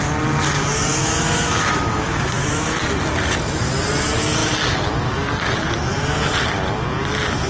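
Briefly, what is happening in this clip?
Radio-controlled model airplane motors whining in flight, their pitch repeatedly rising and falling.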